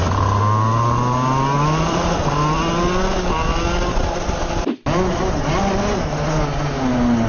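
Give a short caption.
125 cc two-stroke KZ shifter kart engine revving.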